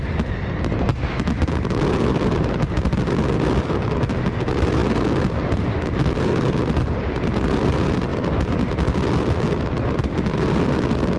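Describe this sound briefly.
Pirotecnia Martí aerial firework shells bursting in a dense, continuous barrage, the booms overlapping with no break.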